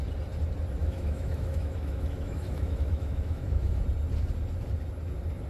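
Bus engine and road noise, a steady low rumble.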